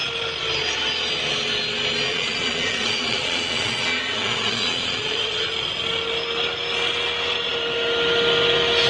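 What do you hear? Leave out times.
Home-built table saw running, its blade cutting through a plywood sheet.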